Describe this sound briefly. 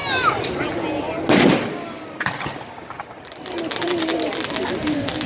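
Aerial fireworks shells bursting.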